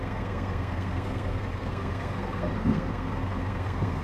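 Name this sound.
boat engine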